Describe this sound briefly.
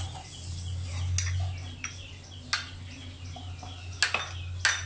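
Sharp taps of a kitchen knife cutting limes on a wooden cutting board, over a steady low hum.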